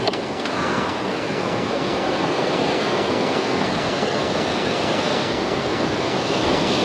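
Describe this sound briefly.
Waves breaking and washing against the boulders of a rock breakwater: a steady, loud rush of surf.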